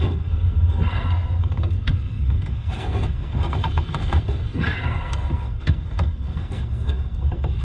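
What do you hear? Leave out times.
Irregular metallic clicks, knocks and scrapes as a steel sway-bar mounting bracket is bent and forced by hand around its bushing on the rear beam of a VW Mk4.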